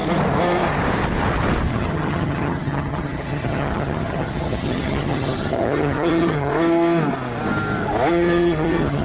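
Kids' two-stroke motocross bikes racing, a KTM 50 SX among them: the engines rev up and drop back again and again with the throttle. The rises and falls are sharpest and loudest in the last few seconds.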